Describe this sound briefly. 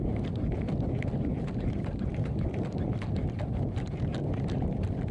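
Steady low rumble of wind buffeting the microphone on open water.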